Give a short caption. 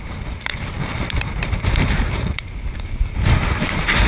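Splashing and crackling of travel over a wet, muddy dirt track, with scattered sharp clicks.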